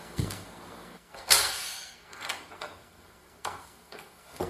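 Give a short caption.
Thumps and bumps of a person tumbling off a bed.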